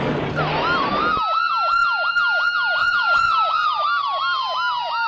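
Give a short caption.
Ambulance siren wailing.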